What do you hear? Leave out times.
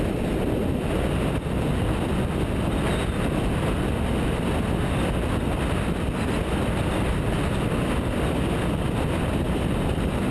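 BMW F650GS motorcycle cruising at steady speed.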